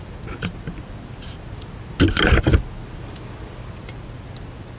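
A steel speargun shaft and its riveted flopper being handled in the hands: a few faint metal ticks and one brief, loud clatter of clicks a little over two seconds in.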